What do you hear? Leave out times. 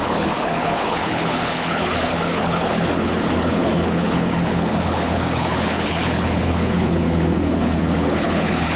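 Class 166 Networker Turbo diesel multiple unit departing, its underfloor diesel engines running under power as the three coaches accelerate past and away.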